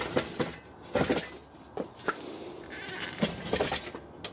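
Steel engine crane rolled across block paving with an engine hanging from it: the casters scraping over the paving and the crane rattling, in irregular clusters of rattles and knocks with a few sharp clicks.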